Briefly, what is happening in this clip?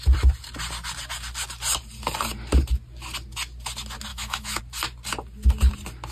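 Ink blending tool being rubbed in quick, irregular strokes along the edges of paper pockets, a soft scratchy brushing on the paper, with a few soft knocks now and then.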